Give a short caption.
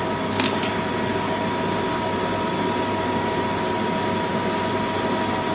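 Steady mechanical hum of a running kitchen appliance with a thin constant whine.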